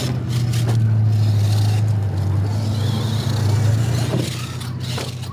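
A scale RC monster truck driving hard over loose gravel, its tires scraping and throwing stones, with a few sharp clicks and a brighter gravel hiss about three seconds in. Under it all runs a steady low hum.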